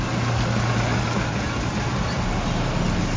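Street traffic noise, with a motor vehicle's engine running past as a steady low hum, loudest about half a second in.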